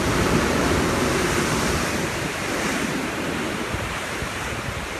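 Heavy surf breaking and churning against volcanic rock cliffs, a steady rush of whitewater. It is loudest in the first two seconds and eases off toward the end.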